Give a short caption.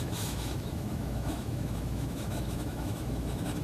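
Yellow wooden pencil scratching on watercolor paper in several short, irregular strokes as a sketch is drawn.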